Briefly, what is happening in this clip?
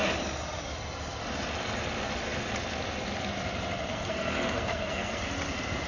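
Battery-powered radio-controlled model boat's electric motor running with a steady whine over a low hum that fades away.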